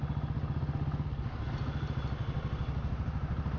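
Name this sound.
motorcycle engine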